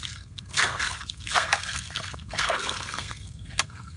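Muddy ditch water splashing and sloshing as a wooden stick is worked through it, in three bursts about a second apart.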